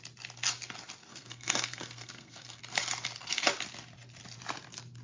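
Foil wrapper of a trading-card pack crinkling and tearing as it is ripped open and peeled back by hand, in irregular rustles over a faint steady low hum.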